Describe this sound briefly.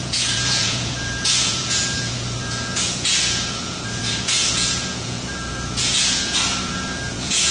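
Steady low machinery hum with a two-tone back-up alarm beeping throughout, as from the diesel boom lift or other dockside vehicle.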